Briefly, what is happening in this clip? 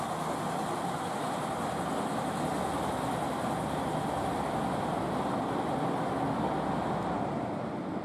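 KiHa 40 series diesel railcar pulling out and running past close by, its diesel engine working under load with a rumble and a steady whining tone.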